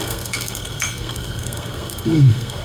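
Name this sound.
fried fish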